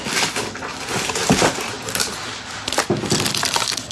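Paper and plastic gift wrapping crinkling and rustling as it is handled, with a soft knock about one and a half seconds in and a quick run of crinkles near the end.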